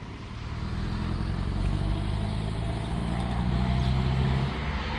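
A motor vehicle's engine running, growing louder over a few seconds as it approaches and easing off about four and a half seconds in.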